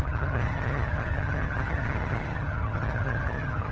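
Harley-Davidson Pan America's Revolution Max 1250 V-twin running as the bike rolls at low speed, a steady low rumble with wind noise on the camera microphone.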